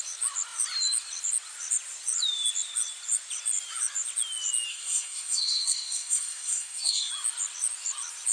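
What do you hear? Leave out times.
Recorded forest ambience: a steady, rapidly pulsing high insect trill.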